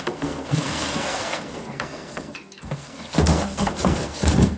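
Power Macintosh desktop computer being lifted out of a cardboard box. The metal-and-plastic case and the cardboard scrape and rub against each other, and two heavier bumps follow in the last second and a half.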